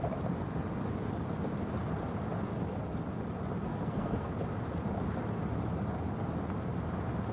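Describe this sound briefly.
Steady road and engine noise inside a vehicle's cabin while driving.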